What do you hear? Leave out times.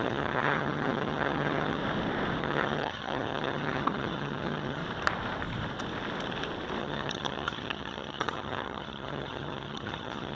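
Wind rushing over the microphone as a mountain bike rolls along a gravel forest track, with steady tyre crunch on the gravel and a few sharp clicks and rattles from the bike.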